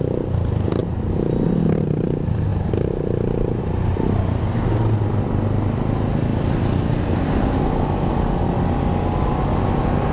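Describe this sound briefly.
Classic Vespa scooter's two-stroke engine running steadily while riding.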